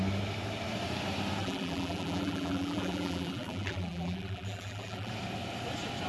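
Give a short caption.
Diesel dually pickup truck engine running steadily, with a low drone, while hitched to a trailer in deep mud.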